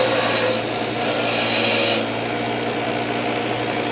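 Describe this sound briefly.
Bench grinder running with a constant hum while a steel spindle is pressed against its wheel.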